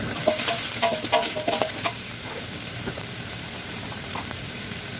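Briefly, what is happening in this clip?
Ground spice paste with chilies sizzling in hot oil in a wok, with a steady frying hiss.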